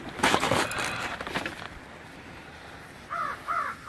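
A crow cawing three times in quick succession near the end, after a short rustle of handling noise in the first couple of seconds.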